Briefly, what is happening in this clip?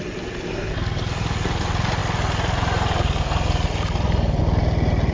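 A motorcycle engine running as it passes close by a bicycle riding over a gravel road, with tyre and road noise underneath.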